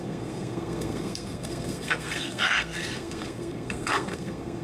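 Long slicing knife sawing through a seared rib-eye steak and scraping on a plastic cutting board: a few short scraping strokes, the loudest just past halfway, and a small click earlier.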